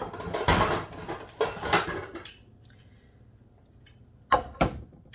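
Kitchen dishes and utensils clattering as they are handled and moved about, for about two and a half seconds, then two sharp knocks in quick succession near the end.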